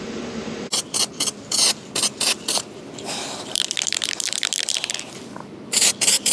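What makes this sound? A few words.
spray can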